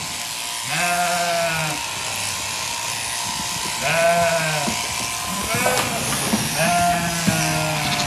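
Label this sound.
sheep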